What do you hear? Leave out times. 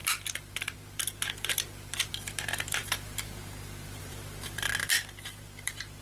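Irregular small clicks and taps of a toy car's body shell being handled and pressed onto its chassis by hand.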